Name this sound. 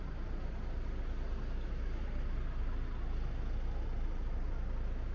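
rumble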